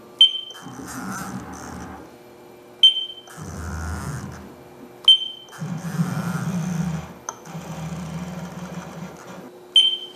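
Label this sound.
CNC control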